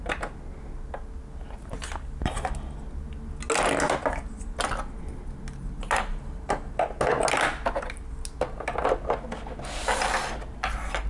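Plastic LEGO bricks clicking and clattering as they are handled and pressed together, with a louder clatter a little past three and a half seconds in and a few sharp clicks a few seconds later.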